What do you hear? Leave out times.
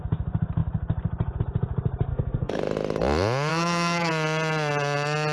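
McCulloch Pro Mac 570 two-stroke chainsaw idling.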